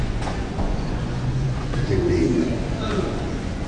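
Outdoor ambience of people's voices in a stone passage, with footsteps on stone and a louder moment right at the start.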